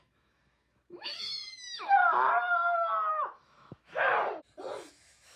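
A boy's strained, high-pitched vocal cry: a rising whine, then a loud wail held for about a second and a half, followed by two short breathy grunts. It is the sound of straining to force out words that won't come.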